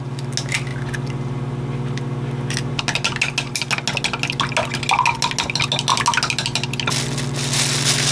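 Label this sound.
plastic packaging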